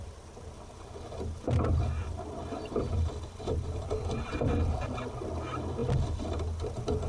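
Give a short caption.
A single scull being rowed: repeated knocks of the sculling oars turning in their oarlocks and splashes of the blades with each stroke, over a steady low rumble.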